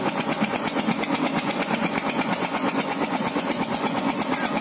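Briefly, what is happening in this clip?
A motor running steadily with a fast, even pulse, typical of an engine-driven fairground ride or generator.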